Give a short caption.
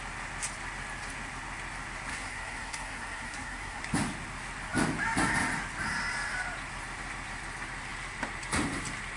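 Heavy sacks of grain being dropped onto a truck's cargo bed: a series of dull thumps, in pairs and singly, over a steady low hum.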